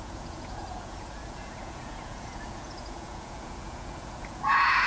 Harp Meadow Ln, Colchester, UK - Fox Screaming, 1am.
A fox recorded with USI Pro around 1am recorded onto a mixpre6.